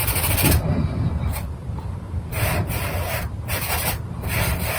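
Compressed charcoal stick scratching across newsprint in several short, faint shading strokes with brief pauses between them.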